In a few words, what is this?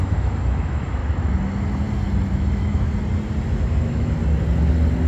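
road traffic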